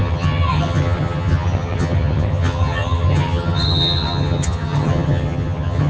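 Basketball bouncing on a gymnasium floor: a string of short, dull thuds, roughly every half second to second, under faint distant voices. A short, high, steady tone sounds a little past the middle.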